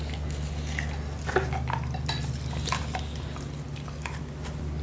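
A plastic toothbrush scrubbing a German Shorthaired Pointer's teeth: soft, scattered clicks and scrapes against the teeth and mouth, over a low steady hum.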